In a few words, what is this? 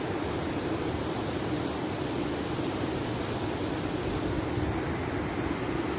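engine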